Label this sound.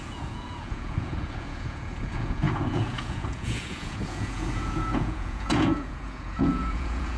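reversing alarm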